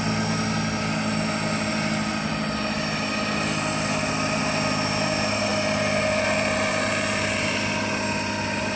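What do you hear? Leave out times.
Radio-controlled scale helicopter (Align 500-class model in an Agusta A109K scale body) flying low passes.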